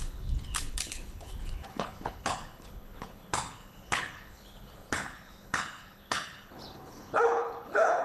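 Hatchet splitting firewood on a chopping stump: a series of sharp, irregular chops, one or two a second. Near the end come two louder, longer sounds.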